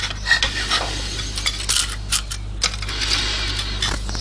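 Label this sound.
feeler gauge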